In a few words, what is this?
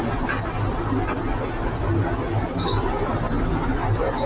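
chirp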